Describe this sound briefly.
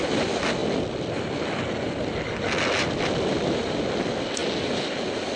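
Wind rushing over the helmet camera's microphone, with the scraping hiss of edges sliding on packed snow.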